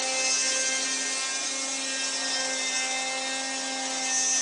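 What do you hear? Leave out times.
Spindle of a homemade iron-frame CNC router running steadily as its bit mills a 300 mm circle into a wooden board: a loud, steady whine with many overtones and the hiss of the cut.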